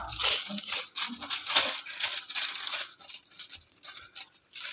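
Sheets of butter paper rustling and crinkling as they are handled and smoothed out by hand, a run of faint, irregular crackles.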